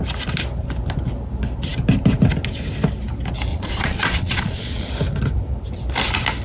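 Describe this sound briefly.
Sheet of origami paper being folded and creased by hand: irregular rustling and crinkling, with a few sharp crackles as the folds are pressed flat.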